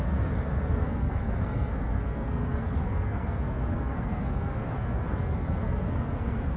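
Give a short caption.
Steady traffic noise from passing cars on a nearby road, with a heavy low rumble and no distinct events.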